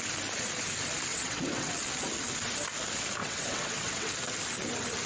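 Steak, chorizo sausages and a fried egg sizzling on a flat-top griddle: a steady hiss, with two sharp clicks a little past halfway.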